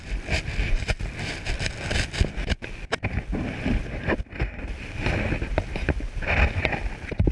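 Irregular footsteps and knocks with rustling from a body-worn action camera as its wearer walks over rocky, leaf-strewn ground.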